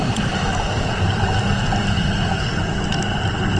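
Underwater ambience recorded on a reef dive: a steady low engine hum carried through the water, with a few faint sharp clicks.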